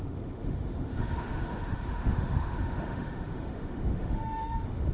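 Nankai electric commuter train pulling out of a station platform: a steady low rumble. A hiss starts about a second in and lasts a couple of seconds, and a brief high squeal sounds near the end.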